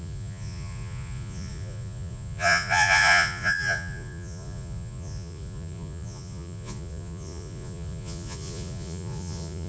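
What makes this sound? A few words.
rooster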